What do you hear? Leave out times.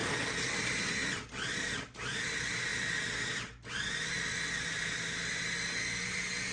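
Small electric food chopper's motor whirring as it chops celery and onion. It runs in long stretches and a run of short pulses.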